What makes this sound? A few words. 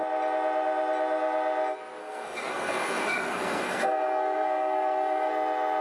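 train horn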